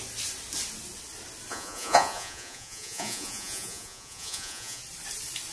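Wooden spatula stirring oats, vegetables and water in a kadai, with a few soft scrapes and knocks against the pan, the clearest about one and a half seconds in. A faint sizzle of the heating water lies beneath.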